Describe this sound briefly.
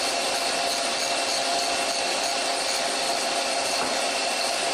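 Doosan CNC lathe running with its spindle turning at about 700 rpm: a steady machine noise with several held tones.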